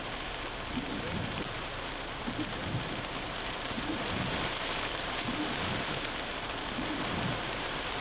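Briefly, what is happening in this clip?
Heavy rain falling on a car's roof and windshield, a steady hiss, heard from inside the stopped car.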